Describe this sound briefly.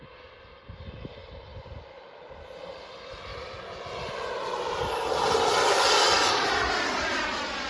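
Turbine of a radio-controlled Tomahawk L-39 Albatros model jet making a pass.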